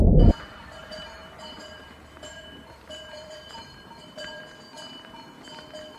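Cowbells on a herd of walking cows ringing irregularly, several bells overlapping at a few different pitches. Before them, a loud low rumble cuts off suddenly about half a second in.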